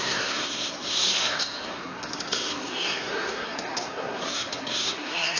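Skinned Furby's voice played through a grafted-on voice transformer: warped, warbling chatter whose pitch keeps bending up and down. It runs over the grinding, clicking whir of the Furby's motor and gears working its eyes and beak.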